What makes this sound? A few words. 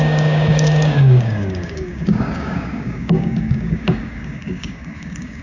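heat gun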